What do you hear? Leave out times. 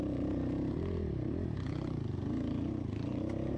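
ZUUM CR300NC enduro bike's 300 cc single-cylinder engine (the 177 engine) climbing a steep, rocky trail under load, its revs rising and falling again and again as the throttle is worked.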